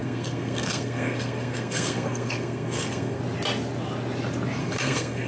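Blue crab shell being cracked and picked apart by hand while eating, with scattered small crunches and wet clicks; a sharp crack about four and a half seconds in is the loudest. A low steady hum runs underneath.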